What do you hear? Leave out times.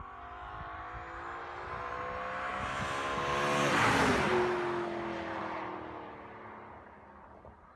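BMW E93 M3's 4.0-litre V8, fitted with a BMC performance air filter, driving past under acceleration.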